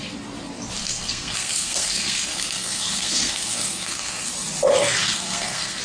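Eggs frying in oil in a nonstick pan, a faint sizzle that picks up about half a second in. A spatula knocks once against the pan about four and a half seconds in.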